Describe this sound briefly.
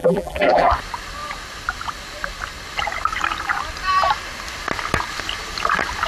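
Water sloshing and gurgling around an action camera on a pole as it dips underwater and comes back up beside a swimmer.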